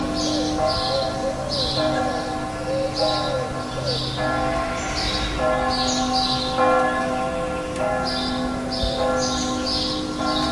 Nova Gorica, Slovenija, Ledinski Park - Krščanska Budnica